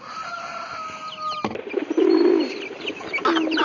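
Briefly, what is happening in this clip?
Farmyard poultry calls.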